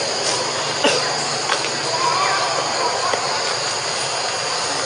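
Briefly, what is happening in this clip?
Steady high insect drone in the trees.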